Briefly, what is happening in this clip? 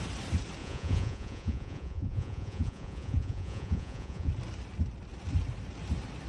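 Heavy rain drumming on a car's roof and windshield, heard from inside the car.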